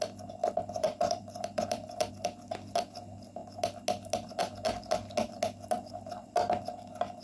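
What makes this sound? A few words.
spoon stirring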